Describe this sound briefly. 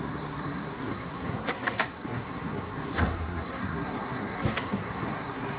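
GUR-IS PS-ROLL 420 polyethylene bag-making machine running.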